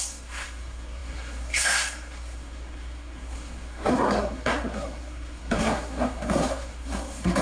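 Tools and small parts being picked up and set down on a countertop: scattered light knocks and clatters, a few at first and a busier run in the second half.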